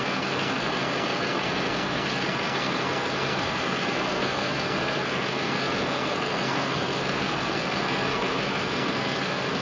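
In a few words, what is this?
diesel engine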